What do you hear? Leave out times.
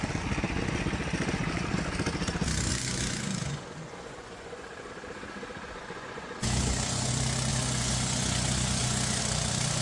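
Engine of a wooden long-tail river boat running steadily under way, with water rushing and spraying along the hull.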